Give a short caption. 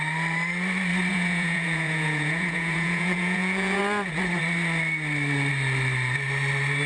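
Historic Formula 3 car's engine heard from onboard, revving up and dropping with each gear change.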